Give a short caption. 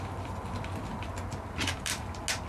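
Small survival-kit items being handled and packed into a plastic water bottle: scattered clicks and knocks.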